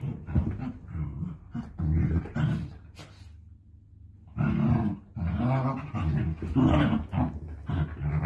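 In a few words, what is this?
dog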